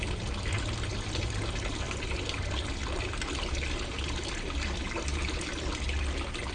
Petersgasse, Basel, Schweiz - Brunnen an der Petersgasse
fountain in the empty Petersgasse on a winter morning, a bell rings from the Peterskirche nearby